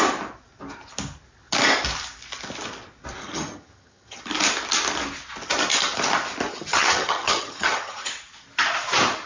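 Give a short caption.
Kit packaging and small items handled by hand, rustling and crinkling in irregular bursts, with a few sharp knocks of things set down on a wooden table.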